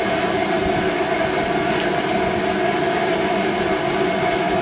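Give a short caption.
Steady mechanical drone with several held tones, unchanging throughout.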